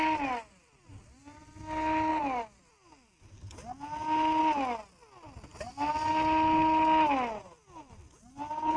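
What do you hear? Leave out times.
Small cordless electric screwdriver running in five short bursts, each winding up to a steady whine and winding back down, as it backs out the screws holding a laptop's heatsink.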